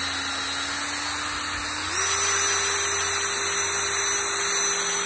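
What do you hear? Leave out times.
Cordless drill spinning a foam polishing pad on a plastic headlight lens, its motor whine stepping up and down as the trigger is squeezed and eased.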